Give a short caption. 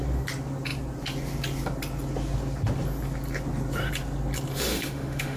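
A person chewing and biting food close to the microphone, with many small scattered clicks and smacks over a steady low hum.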